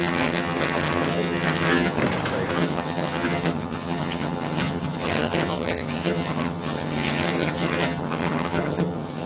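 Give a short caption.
A steady low hum.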